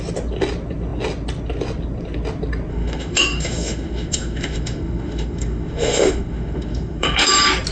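Close-up eating sounds: a bite into raw cucumber and chewing, with scattered small clicks and a few louder knocks of dishes being handled, the loudest near the end.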